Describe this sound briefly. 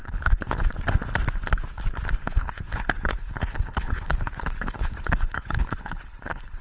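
GoPro hung from a running pit bull's neck, jostling and knocking against the dog with each stride.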